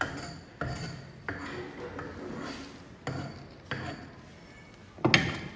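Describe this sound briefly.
Heavy wooden club pounding on a thick wooden chopping block and crushing small green fruits.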